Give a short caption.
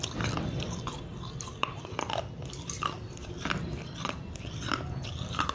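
Close-miked chewing of dry baked-clay diya pieces coated in white chalk paste: many sharp, gritty crunches throughout, over a steady low hum.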